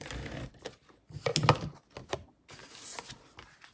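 Tape runner laying adhesive onto the back of a cardstock layer in a few short rasping strokes, with clicks and paper rustling as the layer is handled and pressed down.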